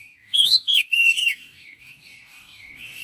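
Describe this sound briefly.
Oriental magpie-robin (kacer) singing in four loud bursts of rapid, sharp, sweeping high notes, with softer twittering in between.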